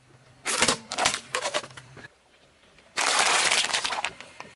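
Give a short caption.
A car tyre rolling over and crushing things in three short bouts.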